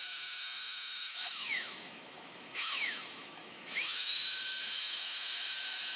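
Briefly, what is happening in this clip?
Power drill with a small twist bit drilling pilot holes through 16-gauge steel plate.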